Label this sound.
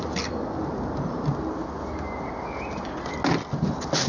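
pliers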